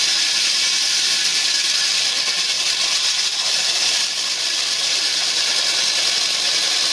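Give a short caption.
Hycon handheld hydraulic core drill with a large-diameter diamond core bit cutting into a concrete block: a steady, hissing grind, with the petrol hydraulic power pack's engine running under it.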